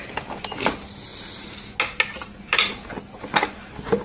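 Handling noise from reassembling a Kenwood Chef mixer: parts of the body being lowered into place and a small metal tool probing to line them up, giving a handful of separate sharp clicks and knocks, two of them in quick succession near the middle.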